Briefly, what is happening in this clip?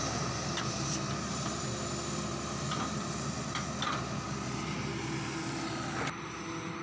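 Doosan wheeled excavator's diesel engine running steadily while its hydraulic arm digs the bucket into sandy soil, with a few sharp knocks from the bucket along the way.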